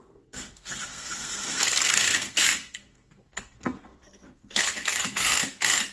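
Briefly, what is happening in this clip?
A socket on an extension running a recoil-housing bolt, with its grounding-wire ring terminal, into a snowmobile engine.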